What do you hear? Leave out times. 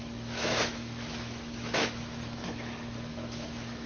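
Steady low electrical hum, with three short rustles.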